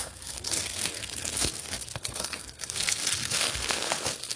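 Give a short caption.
Plastic shrink wrap being torn and peeled off a DVD case: continuous crinkling and crackling with sharp clicks.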